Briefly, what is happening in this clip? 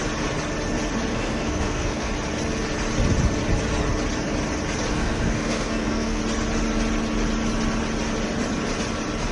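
Automatic horizontal hydraulic waste-paper baler and its feed conveyor running: a steady machine drone with a few faint hum tones.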